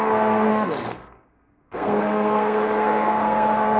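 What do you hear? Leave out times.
Hand-held immersion blender's motor running steadily with a whir as it purées soup in a steel pot.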